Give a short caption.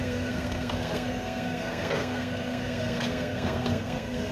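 John Deere forestry harvester's diesel engine and hydraulics running steadily while the harvester head grips and processes pine trees.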